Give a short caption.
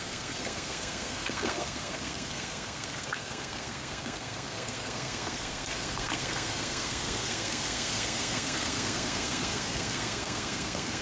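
Steady splashing of water running into a garden pond, with a few brief sharp splashes scattered through it.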